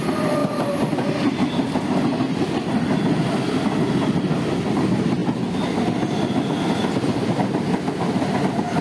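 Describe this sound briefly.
Two Central Railway suburban EMU local trains passing each other on adjacent tracks, heard from an open coach doorway.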